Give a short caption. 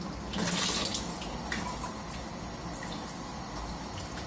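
Kitchen tap running in a thin stream into the sink while eggs are rinsed and rubbed by hand with a sponge under it, with small splashes and clicks against the basin.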